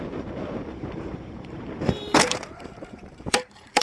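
Road and wind noise while riding in traffic, then a loud crash impact about two seconds in. A sharp knock follows about a second later, and two quick knocks come near the end as the camera tumbles.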